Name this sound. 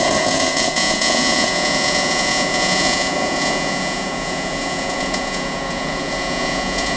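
TIG welder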